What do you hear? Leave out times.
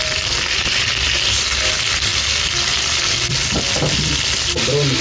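Marinated chicken pieces sizzling steadily in palm oil in a frying pan. A metal spatula scrapes and taps against the pan a few times as the pieces are turned.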